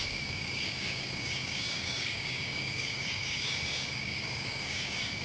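Night ambience: a steady chorus of frogs and insects, with a continuous high trilling.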